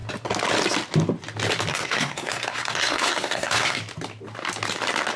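Foil blind-box pouch and plastic wrapping crinkling and rustling as they are handled and pulled out of a cardboard blind box, in quick irregular crackles.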